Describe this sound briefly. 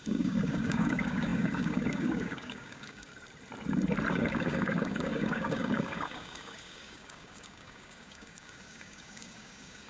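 Scuba diver exhaling through a regulator underwater.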